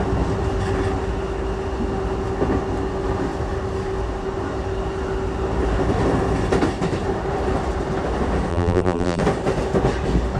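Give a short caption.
E233-5000 series electric commuter train running between stations.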